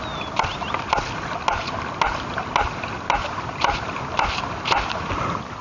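Repeated hammer blows driving a stake into the ground, eleven evenly spaced strikes at just under two a second.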